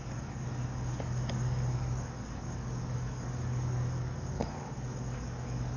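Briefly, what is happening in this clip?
Crickets chirping steadily in the background, a continuous high pulsing trill, over a low steady hum, with a few faint clicks.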